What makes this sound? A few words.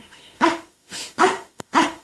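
dog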